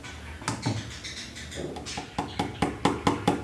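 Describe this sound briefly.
Small plastic storage tubs and lids clicking and clattering as they are handled, with two runs of quick light taps, while small birds chirp in the background.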